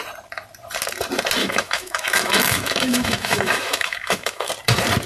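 Gift-wrap paper crinkling and rustling as a craft knife slits it open, with small irregular crackles and clicks starting about a second in and a louder rustle near the end.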